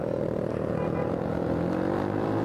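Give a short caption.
Yamaha YZF R15 single-cylinder motorcycle engine pulling away from a stop.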